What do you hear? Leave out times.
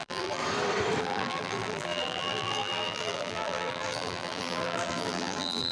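Echoing sounds of a youth basketball game in a gym: a basketball bouncing on the hardwood court and indistinct shouting and chatter from players and spectators. Several short high squeaks come through at intervals.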